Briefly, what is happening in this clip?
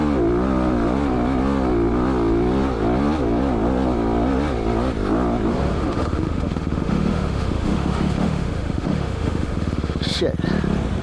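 Dirt bike engine running hard under throttle, its revs rising and falling as it is ridden along a trail.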